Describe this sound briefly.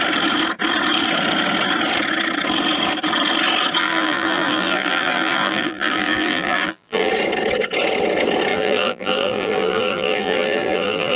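Flat steel hand file scraping across the jaws of old iron pincers: a near-continuous rasping broken by a few short pauses between strokes.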